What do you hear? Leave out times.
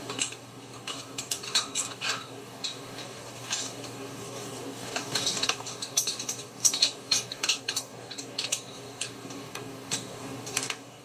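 Steel bolts, nuts and washers clinking and ringing against a metal bracket as they are fitted by hand, in several bunches of sharp metallic clicks. A steady low hum runs underneath.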